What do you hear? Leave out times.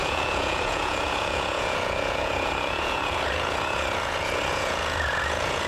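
Small handheld power cutting tool running in thick brush, its whine wavering up and down as the load changes.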